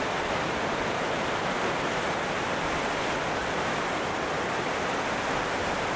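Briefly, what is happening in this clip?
Rushing whitewater of a swollen creek pouring over a low dam and churning through rocky rapids.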